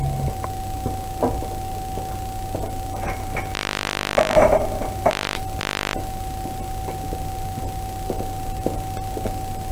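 A privacy curtain drawn along its ceiling track: one longer slide with a pitched squeal about three and a half seconds in, then two short slides right after.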